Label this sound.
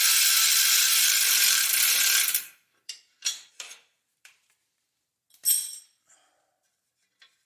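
cordless ratchet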